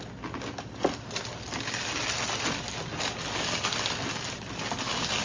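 Plastic cereal-bag liner crinkling as it is handled in its cardboard box, the crinkling growing dense from about one and a half seconds in, with a sharp click just over half a second in.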